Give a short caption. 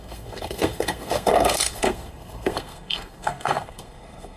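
Hands handling a circuit board and ribbon cables inside a metal computer chassis: scattered light clicks and rattles.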